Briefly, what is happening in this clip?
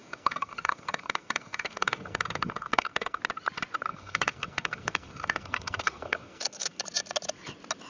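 Wooden pieces of a burr-puzzle stool knocking and clattering against each other as they are slid and fitted together by hand, in a long irregular run of sharp clicks and knocks.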